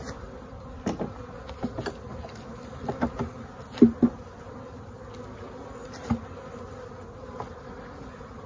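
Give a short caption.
Honeybees buzzing faintly around an opened hive, with a few sharp wooden knocks and scrapes as frames are worked out of the hive box.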